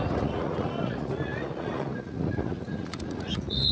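Outdoor football match sound: shouting voices of players over wind buffeting the microphone, then a short, steady, high referee's whistle near the end.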